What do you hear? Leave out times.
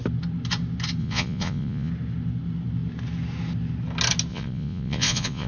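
Scattered metallic clicks and knocks as nuts and fittings on the diesel heater's mounting are worked by hand from beneath the van's floor, over a steady low hum.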